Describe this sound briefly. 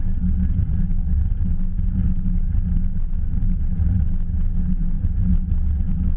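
Steady wind rumble on a GoPro action camera's microphone during a fast bicycle ride, with rolling noise from the bike.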